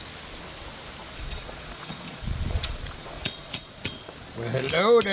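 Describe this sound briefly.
Steel tools clinking at a blacksmith's forge.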